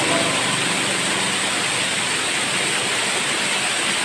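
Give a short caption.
Steady rush of a waterfall, water falling onto rock and into a shallow plunge pool.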